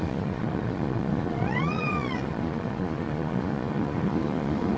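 Steady road and engine noise from inside a moving vehicle. About a second in, one short squeal rises and then falls in pitch.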